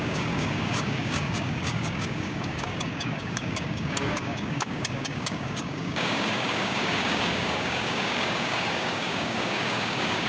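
Cleaver chopping a young green coconut on a wooden block: quick sharp chops, about three or four a second, over steady traffic noise. The chopping stops abruptly about five and a half seconds in, leaving only the traffic noise.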